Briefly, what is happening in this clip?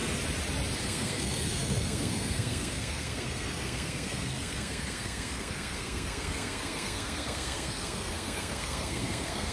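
Rainstorm with thunder.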